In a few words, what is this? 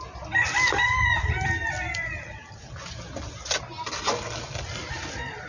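rooster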